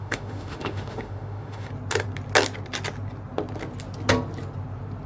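Cards and packaging being handled and set down on a tabletop: a run of irregular sharp clicks and taps, about a dozen in all.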